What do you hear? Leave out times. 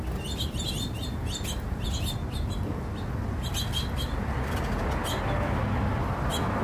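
Small birds at a seed feeder chirping.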